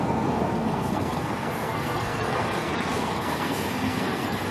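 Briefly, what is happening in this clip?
Electric freight train's horn sounding three short blasts, the driver's greeting.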